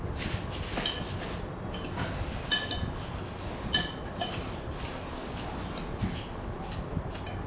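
A metal spoon and chopsticks clinking against a ceramic soup bowl during eating: a few scattered clinks, some with a short bright ring, the sharpest about three and a half seconds in. A low steady hum runs underneath.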